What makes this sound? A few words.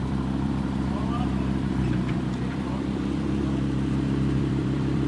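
car engine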